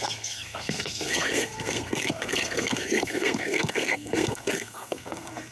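A wooden stirring stick knocks sharply twice against an aluminium cooking pot, then stirs and swishes through thin, steaming porridge for several seconds.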